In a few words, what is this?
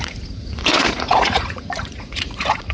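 water splashing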